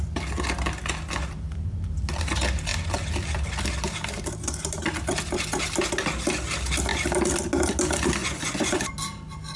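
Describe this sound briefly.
Wire whisk stirring and scraping in a stainless steel bowl as egg yolks, sugar, cornstarch and milk are beaten together for pastry cream.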